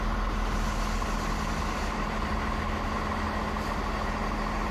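Underfloor diesel engine of a Transport for Wales diesel multiple unit idling at a station platform: a steady drone with a constant low hum and held tones.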